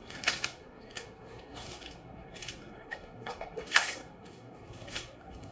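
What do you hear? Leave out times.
A dog chewing a dried meat jerky treat.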